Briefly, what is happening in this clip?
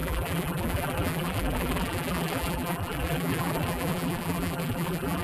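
Rainforest bobsled car rolling fast along steel tube rails, its wheel noise mixed with wind buffeting the helmet-camera microphone.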